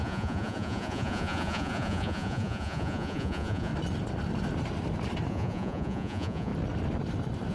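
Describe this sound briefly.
Farm tractor engine running steadily under load while pulling a trailed implement through stony ground, with the machine's continuous rattle and a few sharp clicks.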